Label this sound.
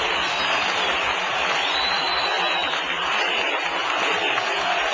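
crowd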